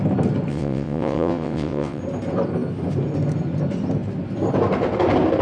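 Die-cast toy front-loader garbage truck handled and pushed across a tile floor: plastic and metal parts rattling and wheels rolling, with many small clicks. There are two louder bursts, one about a second in and a longer one near the end, over a steady low hum.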